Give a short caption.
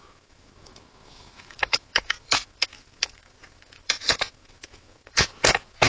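Computer keyboard typing in short bursts of keystrokes.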